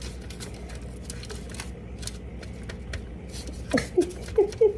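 Small faint crinkles and clicks of hands pressing a shredded chicken-and-cheese mixture into finger shapes against a foil-lined baking tray. About three and a half seconds in, a woman's voice makes four short vocal sounds, the loudest part.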